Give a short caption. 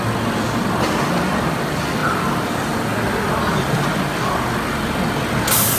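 Steady background din of machinery and faint voices.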